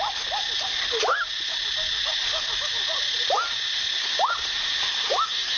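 A steady, high-pitched insect drone, cicada-like, with short rising chirps over it about once a second.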